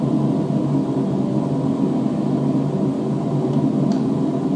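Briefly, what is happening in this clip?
Steady low hum and rush of indoor room noise, unchanging throughout, with no distinct events.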